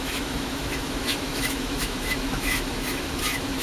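A metal rod scraping and poking through crumbly magnesium nitride and magnesium oxide residue, making a series of short, irregular scratches over a steady low hum.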